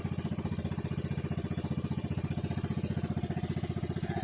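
Small fishing boat's (bangka's) engine running steadily at an easy pace, with a rapid, even chugging beat.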